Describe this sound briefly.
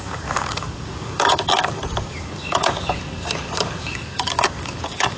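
AA batteries clicking and clattering into the plastic battery compartment of a toy car, and the compartment's plastic cover being fitted and snapped shut. It is a scattered series of small sharp clicks, some in quick clusters.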